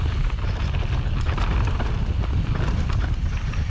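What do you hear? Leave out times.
A mountain bike riding down a trail.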